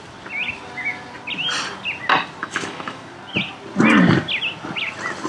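Birds chirping in short scattered calls, with one sharp knock about two seconds in and a brief low voiced sound about three and a half seconds in.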